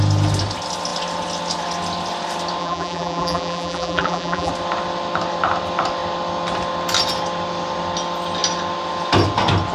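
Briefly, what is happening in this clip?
A cylinder-honing machine honing an engine block's bore.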